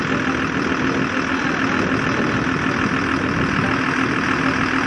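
Steady engine and road noise of a moving vehicle, with a constant low hum.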